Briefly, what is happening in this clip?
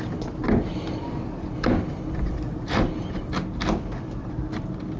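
Irregular knocks and clicks of a plastic radiator fan shroud being handled and seated onto a new radiator.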